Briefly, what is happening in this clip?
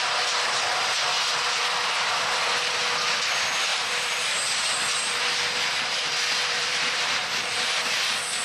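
Freight train of hopper wagons rolling past, a steady rolling rumble and rattle of wheels on rail.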